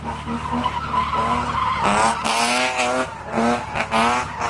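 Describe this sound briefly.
BMW E36 drift car's tyres squealing in one long, wavering squeal as the car slides through a sustained drift, over its straight-six engine held at high revs.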